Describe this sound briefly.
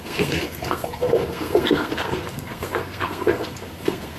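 Rottweiler panting while it mouths and gnaws at a football to work a treat out, with irregular short chewing and knocking sounds.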